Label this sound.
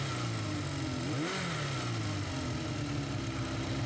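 motorcycle engine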